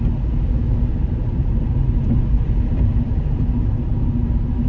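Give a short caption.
Car driving at highway speed: steady road and tyre rumble with a constant low hum.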